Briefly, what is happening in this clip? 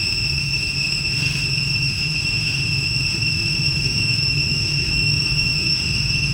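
Steady, unbroken high-pitched insect drone, one held tone with a fainter higher overtone, over a low background rumble.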